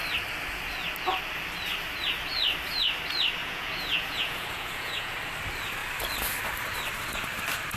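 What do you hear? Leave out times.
A bird peeping.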